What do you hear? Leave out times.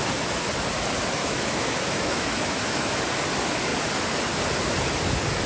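Water of a rocky waterfall cascading and splashing over boulders and rock slabs, a steady rushing noise.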